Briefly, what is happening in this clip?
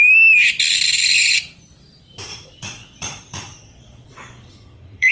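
Orange-headed thrush (Geokichla citrina) singing.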